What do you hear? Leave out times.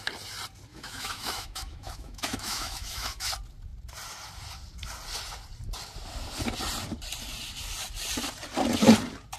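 Uneven scraping and rubbing strokes, one after another with short pauses.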